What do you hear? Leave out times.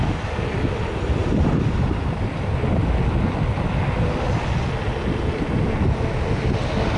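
Wind buffeting a handlebar camera's microphone as a loaded touring bicycle rides through city streets, mixed with road traffic noise.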